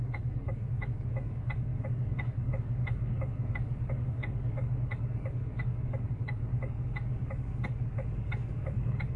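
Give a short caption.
A steady low rumble of vehicles.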